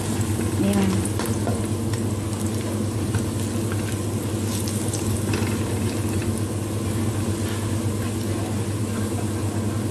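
Chopped onion frying in oil in an aluminium wok: a steady sizzle, with the scrapes and light clicks of a wooden spatula stirring it around the pan.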